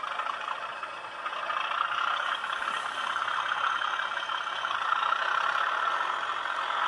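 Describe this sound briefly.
Model Class 37 diesel locomotive running along the track.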